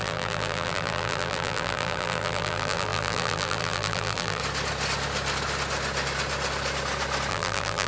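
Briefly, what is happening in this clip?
John Deere 5050E tractor's three-cylinder diesel engine running steadily under load while driving a tractor-mounted reaper cutting paddy.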